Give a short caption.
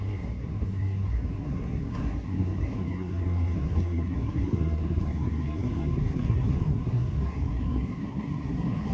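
Sydney Trains Waratah double-deck electric train pulling into the platform and slowing down: a steady low rumble of the train on the rails.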